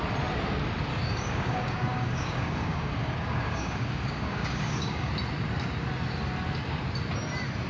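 Steady road traffic noise from trucks and motorcycles: a continuous low engine rumble, with people's voices mixed in.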